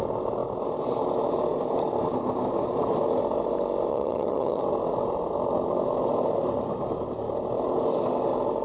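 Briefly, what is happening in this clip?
Stand-up jet ski's engine running under way, its level rising and falling as the ski moves over the water.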